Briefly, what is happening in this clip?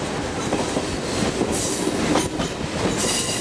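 Passenger train in motion, heard from aboard a car: steady rumble and clatter of wheels on the rails.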